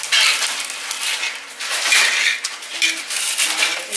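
A thin metal rod scraping and clinking against a metal pan as a sheet of hardened sugar syrup is peeled up from its rim: short, irregular scrapes and clicks a few times a second.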